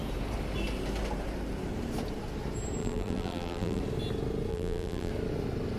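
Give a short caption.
Motorcycle engines running in road traffic, their pitch rising and falling with the throttle over a steady low rumble.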